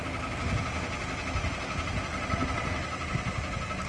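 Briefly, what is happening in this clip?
Workshop machine tool running steadily: a motor hum with a constant high whine and irregular low knocks underneath.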